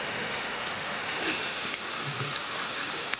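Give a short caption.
Freshly added raw mutton sizzling in hot oil in a large metal kadai as it is stirred, a steady hiss with a few sharp clicks of the metal spatula against the pan.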